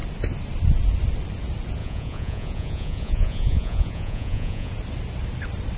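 Steady high-pitched chorus of insects, swelling slightly now and then, over a low rumble. Two faint clicks just after the start.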